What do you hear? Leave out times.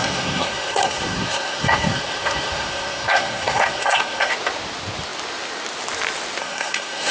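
Hand tools working a rusted brake line fitting loose.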